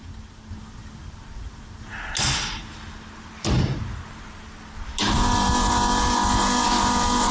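Two sharp knocks as the glass-topped frame of a Planoprint 50 plate exposure unit is closed and latched. About five seconds in, the unit's motor starts and runs with a steady hum.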